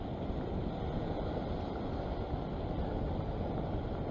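Steady rushing of wind on the microphone mixed with sea surf washing across a rock platform.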